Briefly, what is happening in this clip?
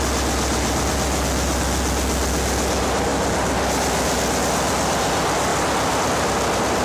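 Loud, steady machinery noise of a ship's engine room: a dense drone with a deep low hum beneath it.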